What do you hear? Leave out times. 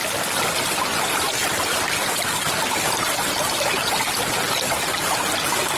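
A stream running steadily, an even rush of flowing water.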